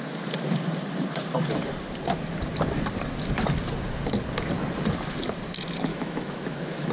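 Scattered small clicks and knocks from fishing tackle being handled while a hooked fish is reeled in on a rod and a landing net is brought to the rail, over a steady low hum.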